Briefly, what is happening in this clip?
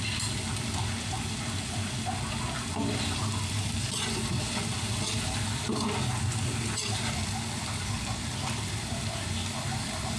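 Diced vegetables sizzling as they fry in a wok, stirred with a spatula that repeatedly scrapes and clicks against the pan.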